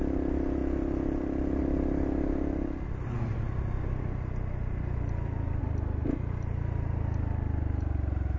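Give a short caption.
Customised Honda Cross Cub 110 (JA45) with its small single-cylinder four-stroke engine running under way, heard close from the handlebars.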